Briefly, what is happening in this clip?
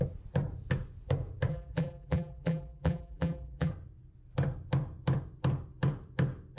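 Repeated hammer blows on a screwdriver, chipping tar-like sound-deadening mat, frozen brittle with dry ice, off a car's sheet-metal floor.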